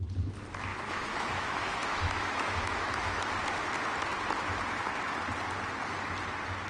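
Audience applauding, starting about half a second in and easing off slightly near the end.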